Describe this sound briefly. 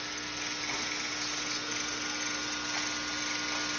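Room tone of a large hall with a steady low hum throughout.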